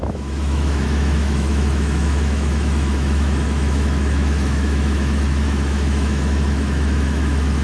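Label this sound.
boat engine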